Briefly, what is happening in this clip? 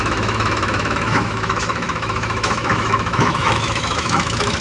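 Diesel tractor engines running steadily as the tractors drive on rough ground.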